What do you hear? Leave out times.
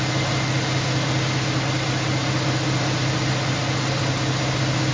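A couple of sharp metal clicks.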